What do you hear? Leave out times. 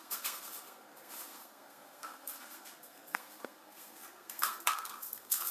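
A small dog playing with a cardboard toilet paper roll on a tile floor: irregular light clatters, knocks and scrapes.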